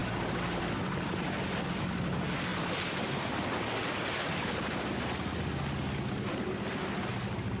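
A motor boat running at speed across open sea: a steady low engine drone under loud wind and rushing water. About half a second in, the engine fades back and the wind and water noise takes over.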